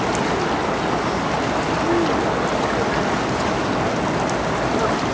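Steady low rumble and water wash of the Azoresborg, a 143 m general cargo ship, passing close by. A short low pitched note sounds about one and a half seconds in.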